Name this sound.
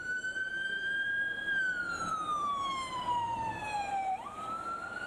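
siren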